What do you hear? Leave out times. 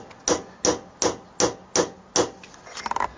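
Hammer striking a chisel against a stuck screw on the engine's carburettor-to-intake-rubber mounting, trying to turn it undone.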